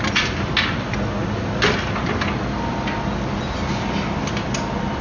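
A few short, sharp metallic clicks and knocks from gear being handled on the roof of an enclosed lifeboat, the loudest about two seconds in, over a steady low rumble.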